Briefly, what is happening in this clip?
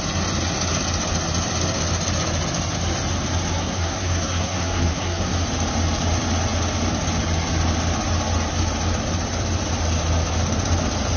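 Yanmar AW70GV combine harvester's diesel engine running steadily under load while it harvests rice through mud.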